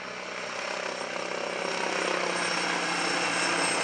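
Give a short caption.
T129 ATAK attack helicopter flying close by: the beat of its rotor blades together with the whine of its twin LHTEC CTS800 turboshaft engines.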